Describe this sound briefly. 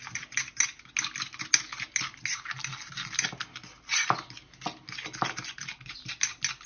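Metal cutlery stirring thick cream with lemon juice in a ceramic bowl: rapid scraping and clinking against the bowl.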